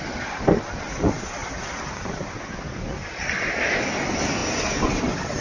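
Wind rumbling on an action camera's microphone, with surf washing on the shore. There are two brief thumps between a half and one and a half seconds in, and a hiss swells about three and a half seconds in as a wave breaks.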